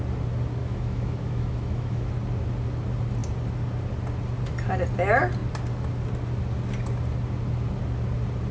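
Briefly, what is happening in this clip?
Small metal hand tools clicking against a steel bench block while wire is worked.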